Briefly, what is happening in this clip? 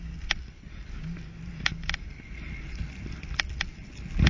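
Head alpine skis sliding and carving down a groomed slope: a steady scraping hiss over a low rumble, with scattered sharp clicks throughout.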